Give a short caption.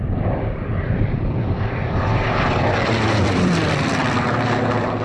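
F4U-4 Corsair's Pratt & Whitney R-2800 Double Wasp 18-cylinder radial engine and propeller at power in a close pass.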